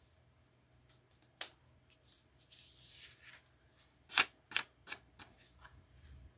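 Drawing paper slid and repositioned by hand on a hardboard drawing board: a soft rustle, then a handful of sharp taps and clicks as tools and paper are set down. The loudest click comes about halfway through.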